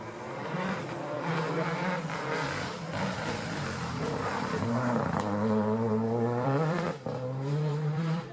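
Renault Clio rally car engine revving hard through a tight hairpin. Its pitch rises as it accelerates away and dips briefly at a gear change about six and a half seconds in.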